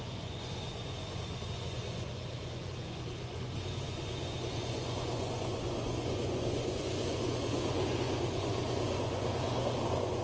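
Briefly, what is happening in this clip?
Freight train hauled by a GE AC44i diesel-electric locomotive rounding a curve as it approaches, its engine's low rumble growing steadily louder, with a thin steady squeal from the wheels on the curve.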